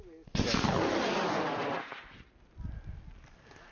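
Model rocket motor igniting at liftoff: a sudden loud rushing burn starts about half a second in, lasts about a second and a half, then cuts off.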